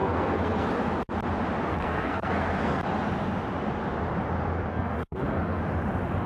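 Steady rushing noise of car traffic inside a road tunnel, with a low hum under it. The sound cuts out abruptly for a split second twice.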